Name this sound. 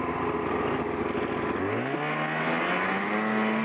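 engine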